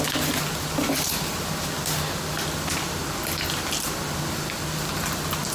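Soft squishing and rustling of masa and corn husks being handled at the table, with a few faint utensil clicks, over a steady low hum.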